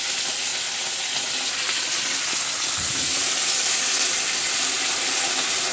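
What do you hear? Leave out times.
Chopped vegetables and green chillies frying in hot oil in a kadhai, a steady sizzle.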